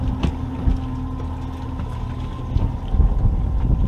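Boat motor running steadily at trolling speed, with wind buffeting the microphone and gusting louder in the second half. A single sharp knock about half a second in.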